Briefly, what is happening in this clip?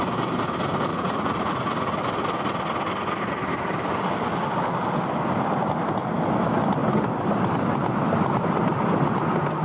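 Miniature 4-8-4 steam locomotive approaching under steam, its rhythmic exhaust beats and the run of wheels on the rails growing steadily louder.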